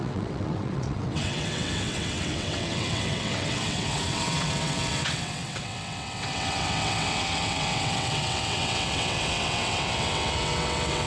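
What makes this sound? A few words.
sprayer pump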